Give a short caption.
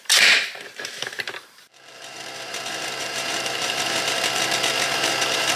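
Nespresso capsule coffee machine brewing into a mug.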